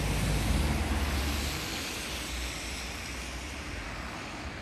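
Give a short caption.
Road traffic on wet roads.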